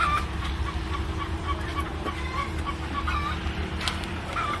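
Chickens clucking in short repeated calls over a low steady rumble, with a single sharp knock just after the start.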